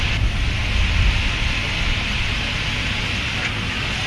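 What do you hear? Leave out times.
Boeing 777 taxiing at idle power: a steady rushing jet noise over a deep, uneven rumble.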